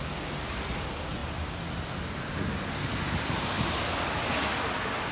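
Steady outdoor noise on a phone microphone: an even hiss with a low, uneven rumble beneath it, swelling slightly in the middle. It is the sound of a wet night street, with wind on the microphone.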